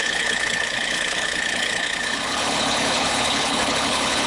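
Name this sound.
snowcat engine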